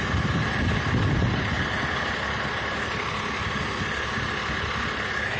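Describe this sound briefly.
Fire engine's diesel engine idling close by.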